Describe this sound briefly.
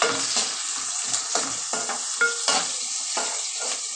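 Chopped onions and green chilli sizzling in hot oil in an aluminium pot, stirred with a spoon that clicks and scrapes against the pot.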